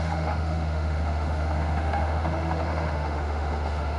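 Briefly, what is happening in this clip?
Crawler bulldozer's diesel engine running steadily under load while the blade pushes into trees and brush, with a wavering whine over the engine note.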